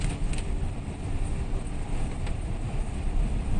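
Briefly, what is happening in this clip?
Inside a moving double-decker bus at highway speed: a steady low engine drone and road noise that swells and eases.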